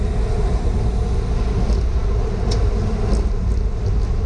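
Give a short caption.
Steady wind rush buffeting an action-camera microphone on a racing bicycle at speed.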